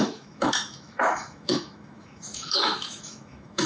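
A spatula folding drained cherries through whipped cream in a glass bowl: about six short, sharp strokes, the first four about half a second apart, then two more a second apart.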